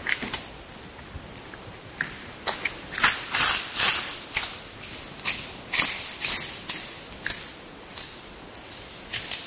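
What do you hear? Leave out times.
Close-miked field recording of a plastic battery box holding recording gear being handled: irregular sharp taps and clicks, often in quick rattling runs, over steady hiss. The recordist takes it for an unknown animal rolling its fingers and slapping the box.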